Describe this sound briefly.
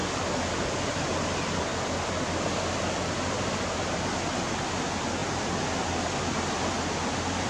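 Whitewater river rapids rushing in a steady, unbroken roar of water.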